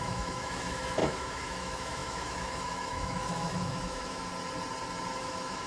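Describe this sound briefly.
CNC milling machine spinning an 11-inch fly cutter bar and cutting cast aluminum plate: a steady machine sound with several held tones over a hiss.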